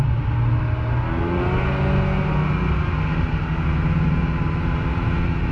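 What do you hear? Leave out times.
Snowmobile engine running under way.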